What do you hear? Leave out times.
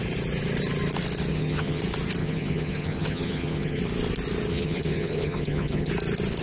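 Open wood fire crackling, with irregular sharp clicks and pops as pearl millet heads roast in the flames, over a steady high hiss.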